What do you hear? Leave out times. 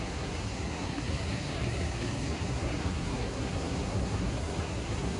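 Waterfall and rapids of a muddy river in flood: a steady, deep rushing of water.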